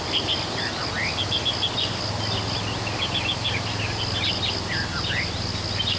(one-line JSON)
{"title": "桃米巷, 南投縣埔里鎮桃米里 - In the morning", "date": "2015-10-07 05:56:00", "description": "Birds sound, In the morning\nZoom H2n MS+XY", "latitude": "23.94", "longitude": "120.94", "altitude": "455", "timezone": "Asia/Taipei"}